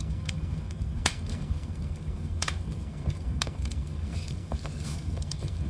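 Small smoky stick fire crackling, with sharp pops, the loudest about one, two and a half and three and a half seconds in, among many smaller ticks over a steady low rumble.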